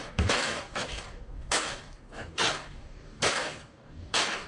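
A television being smashed with about six heavy overhead blows, roughly one a second, each a sharp crash followed by glass and plastic breaking and rattling.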